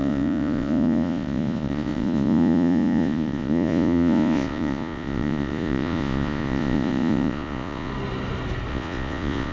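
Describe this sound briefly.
Husqvarna enduro dirt bike engine being ridden, its pitch rising and falling again and again as the throttle is opened and closed and the bike changes gear.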